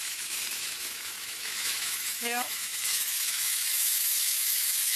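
Sausages, peppers and onions sizzling in a cast iron skillet over a wood fire, a crackly hiss that grows louder about halfway through. A brief voice sound comes just before it swells.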